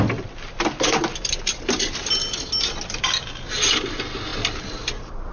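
Metallic clicks and clinks of a pay phone being used: coins going in, the receiver handled and the number dialled, with a few short ringing tones among the clicks. The clicking stops near the end.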